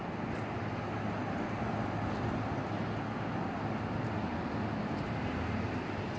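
Steady outdoor rumble with a low, even hum underneath, no distinct events.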